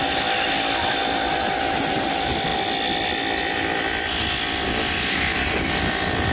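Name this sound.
vehicle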